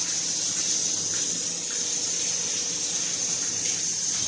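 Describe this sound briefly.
Kitchen tap running into the sink while hands are washed under it, a steady hiss.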